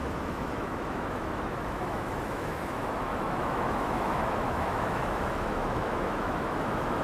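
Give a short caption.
Steady city street traffic noise from cars passing on the adjacent road, swelling and easing gently.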